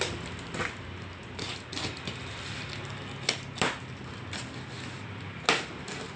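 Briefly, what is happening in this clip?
Cardboard box being opened by hand: packing tape cut and torn and cardboard flaps crackling as they are pulled back, in irregular sharp snaps with several louder ones.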